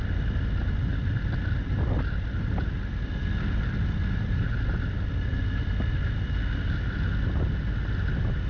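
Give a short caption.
Honda NC750X motorcycle's parallel-twin engine running steadily at road speed, mixed with wind noise on the microphone.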